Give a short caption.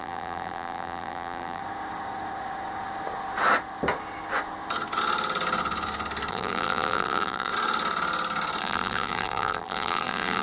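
Wood lathe running with a bowl spinning, its motor giving a steady hum.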